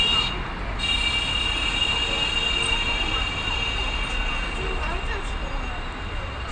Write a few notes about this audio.
In front of the checkout counter, Binaural recording, Zoom H6+ Soundman OKM II